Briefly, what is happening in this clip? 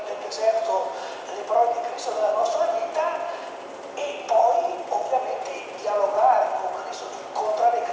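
Indistinct voices murmuring throughout, with many small, sharp clicks and ticks from copper winding wire being worked by hand into the slots of an electric motor's stator.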